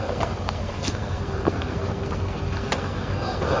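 Footsteps on a loose gravel and dirt path, a faint crunching step roughly every two-thirds of a second, on a steep uphill climb.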